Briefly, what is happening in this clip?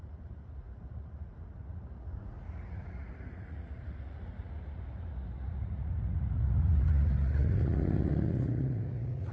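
A motor vehicle driving past.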